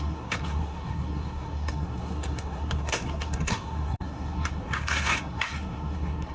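Irregular light clicks and taps, about eight of them, over a steady low hum and a faint steady high tone, with a brief hiss about five seconds in.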